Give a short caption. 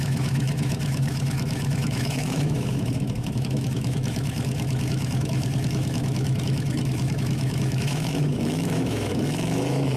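1959 Corvette Stingray Racer's V8 idling.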